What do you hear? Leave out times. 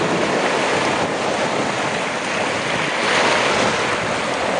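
Sea waves breaking and washing up the shore, with wind buffeting the microphone.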